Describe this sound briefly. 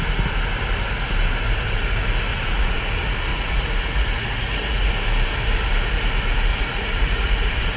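Steady, loud drone of a jump plane's engine mixed with the rush of air through the open door, heard from inside the crowded cabin.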